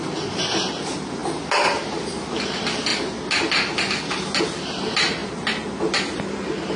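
Steel kitchenware clinking: a steel tumbler knocked and tipped against a steel plate as spice powder is measured out, a handful of scattered clinks, the loudest about one and a half seconds in.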